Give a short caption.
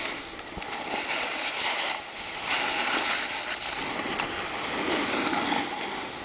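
Rushing, scraping noise of sliding over packed snow, swelling and fading several times.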